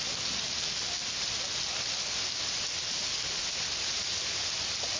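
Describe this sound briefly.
Rain falling steadily, a dense even hiss.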